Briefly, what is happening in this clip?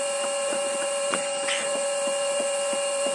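Ortur diode laser engraver running as it engraves a wooden ceiling panel: a steady, high multi-tone motor whine with faint scattered ticks.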